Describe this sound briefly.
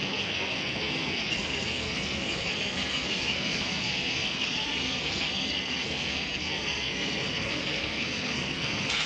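Gaoke GK-A800-BL automatic carton making machine running at a steady speed, its belts and rollers carrying carton blanks with a constant mechanical whir and hiss.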